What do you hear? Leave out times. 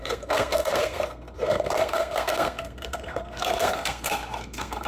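Scissors cutting around a thin aluminium drink can.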